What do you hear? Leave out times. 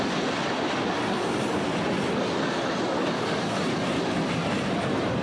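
CSX freight train of tank cars and covered hoppers rolling past close by. A steady, loud run of wheels on rail with clicking over the rail joints.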